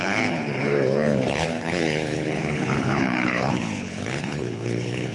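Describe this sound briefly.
Dirt-bike engines revving and running as several race motorcycles ride the track, their pitch rising and falling over and over with the throttle.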